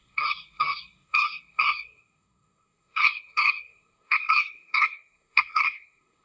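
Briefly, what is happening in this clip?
Common moorhen calling.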